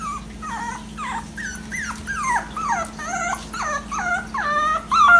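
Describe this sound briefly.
Dachshund puppy whimpering and howling.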